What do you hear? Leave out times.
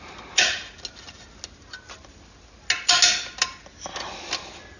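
About six sharp metallic clicks and snaps, spread out.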